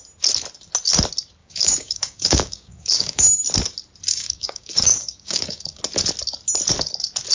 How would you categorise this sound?
Sound effects > Human sounds and actions